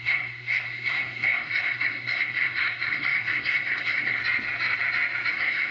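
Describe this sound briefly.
DCC sound-fitted model steam locomotive playing its steam sound through the on-board speaker.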